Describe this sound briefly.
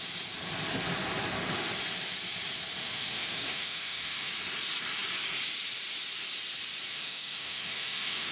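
GWR King class 4-6-0 No. 6024 'King Edward I' hissing loudly, steam blasting from its open cylinder drain cocks as it moves slowly.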